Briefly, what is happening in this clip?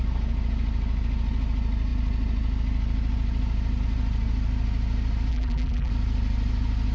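Caterpillar D11 bulldozer's diesel engine running steadily while the dozer digs and pushes dirt.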